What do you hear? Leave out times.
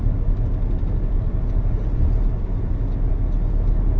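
Heavy truck's diesel engine running with a steady low rumble as the truck drives slowly, heard from inside the cab.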